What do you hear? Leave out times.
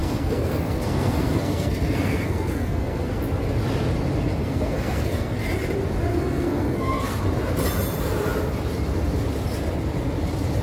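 Freight train of covered hopper wagons rolling past close by. Its steel wheels run over the rails in a steady, loud rumble that never lets up.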